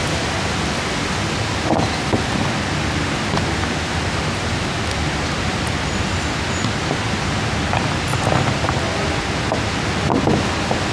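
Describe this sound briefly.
Wet rough gem silica chrysocolla chunks being handled and set down on a wooden board.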